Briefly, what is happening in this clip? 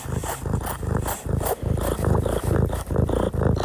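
Domestic cat purring loudly close to the microphone.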